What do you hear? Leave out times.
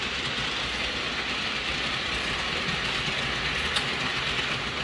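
Model train rolling along its track, a steady rushing rattle of small wheels on the rails.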